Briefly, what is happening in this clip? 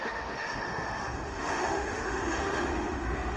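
Jet airliner's engines at takeoff thrust during its departure roll: a steady high whine with a lower tone beneath it.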